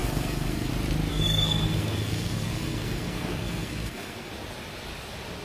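Street traffic with a motorbike engine running close by; the rumble drops away about three and a half seconds in. A short high tone sounds about one and a half seconds in.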